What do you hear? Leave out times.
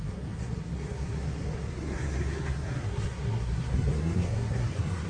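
Street traffic.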